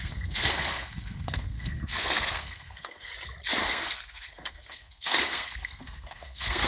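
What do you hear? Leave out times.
Muddy paddy water being bailed with a plastic bucket.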